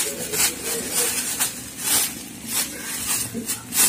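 Thin plastic bag crinkling and rustling in short, irregular crackles, about two a second, as kittens paw and tumble on it.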